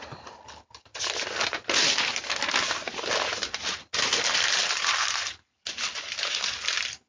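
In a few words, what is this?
paper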